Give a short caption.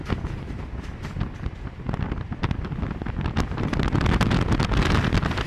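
Passenger train running over a steel truss bridge, heard from an open coach door: a heavy rumble under a rapid, irregular clatter of wheels on the rails, with wind buffeting the microphone.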